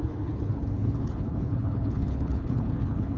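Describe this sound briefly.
Steady engine and road noise heard inside a converted camper van's cab while it drives at highway speed.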